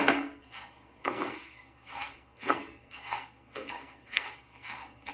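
Silicone spatula stirring sugar-coated strawberry pieces in a nonstick pan: a run of short gritty scrapes and swishes, about two strokes a second, as the dry sugar grinds against the pan before it has begun to melt.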